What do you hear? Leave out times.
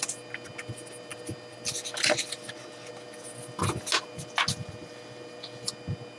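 Sheets of paper being handled and moved on a board: a few short rustles and sharp taps.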